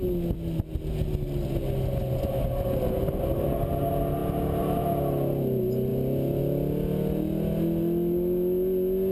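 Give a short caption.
Lotus Elise S1's mid-mounted Rover K-series four-cylinder heard from inside the open cockpit, pulling hard through the gears with sharp pitch drops at each upshift.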